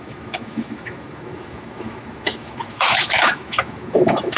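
Handling noises at a repair bench: light clicks, then two short bursts of clattering knocks as laptop parts and tools are picked up and set down during MacBook Pro reassembly, the sharpest knock coming near the end.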